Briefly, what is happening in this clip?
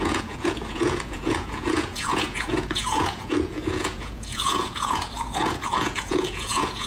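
A person chewing hard clear ice with the mouth closed.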